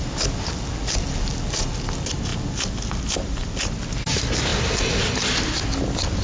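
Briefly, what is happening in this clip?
Gloved fingers pressing and shaping soft mashed potato in a glass baking dish.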